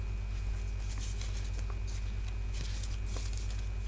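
Paper sticker sheets and plastic packets of scrapbooking supplies rustling and crinkling in short bursts as they are handled, over a steady low electrical hum.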